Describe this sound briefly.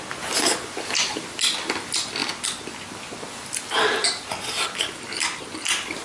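People chewing and smacking their lips while eating soft slices of braised pig's head meat, with light clicks of wooden chopsticks against porcelain bowls. The clicks and smacks come in short, irregular bursts.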